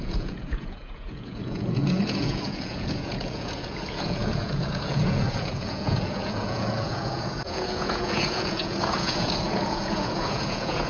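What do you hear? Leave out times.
Axial SCX10 III RC crawler's 540-size 35-turn brushed motor and gearbox whirring as it crawls over rock.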